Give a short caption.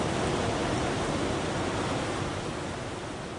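Strong wind and sea surf: a steady rushing noise, with wind buffeting the microphone and waves breaking.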